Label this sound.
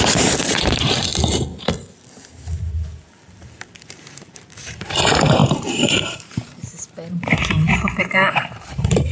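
rustling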